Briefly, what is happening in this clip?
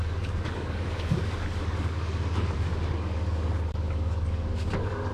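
A boat's outboard motor idling with a steady low rumble, over a hiss of wind and water.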